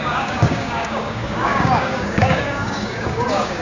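Players calling out to each other during a small-sided football game, with two sharp thuds of the ball being struck, about half a second in and again a little past the middle.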